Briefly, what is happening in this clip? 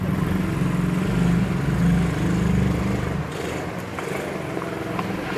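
A 110cc quad bike's small single-cylinder four-stroke engine running as it is ridden.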